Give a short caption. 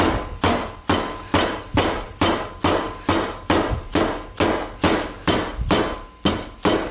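Dead blow mallet striking a 16-gauge metal bracket held in a bench vise, bending it over.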